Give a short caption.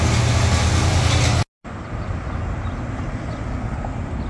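City street traffic with a steady low engine drone from large trucks idling.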